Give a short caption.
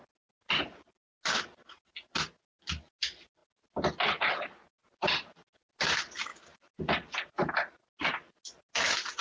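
A deck of guidance cards being shuffled by hand: a string of short, irregular card flicks and slaps, with brief silent gaps between them.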